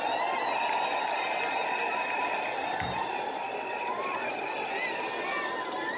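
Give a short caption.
A church congregation cheering, a dense crowd of voices with many high, wavering ululating cries on top.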